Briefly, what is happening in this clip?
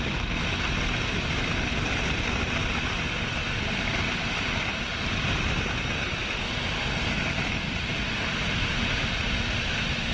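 Vertical wind tunnel's fans driving a column of air, heard from inside the tunnel as a loud, steady rush of wind. A low hum and a high whine run through it.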